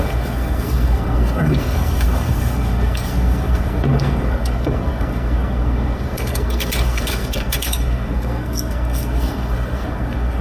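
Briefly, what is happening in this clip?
Eating noises: chopsticks clicking against a bowl of noodles.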